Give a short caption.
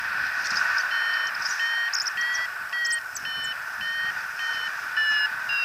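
Paragliding variometer beeping.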